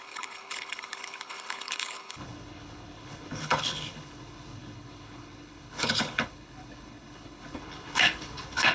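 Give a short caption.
Chef's knife slicing an onion on a wooden chopping board: a few single knocks.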